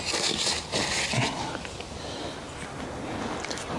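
Disposable gloves being peeled off the hands: a few short, faint crinkly snaps in the first second and a half. A faint steady hiss follows.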